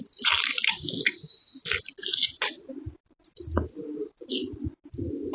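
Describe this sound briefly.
A lime being squeezed by hand over a plate of rice and curry: faint wet squelches and small crackly clicks in short irregular bursts.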